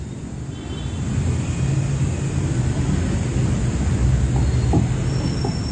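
Low, steady rumble of a vehicle engine, growing louder about half a second in and then holding, with a few faint clicks near the end.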